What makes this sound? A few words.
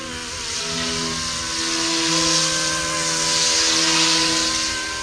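RC helicopter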